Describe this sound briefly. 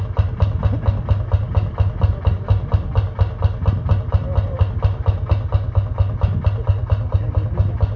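Lanz Bulldog tractor's single-cylinder hot-bulb engine running at a steady pace under plowing load, each firing stroke a separate beat in an even rhythm.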